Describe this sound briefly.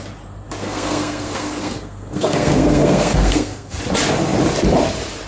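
Long cardboard box being slid and turned on a table by hand, with rubbing and scraping of the cardboard and two knocks against the tabletop.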